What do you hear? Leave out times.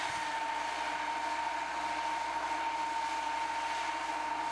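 A forestry skidder's diesel engine pulling hard under load as it tows a heavy truck uphill, with a steady high whine over the engine note.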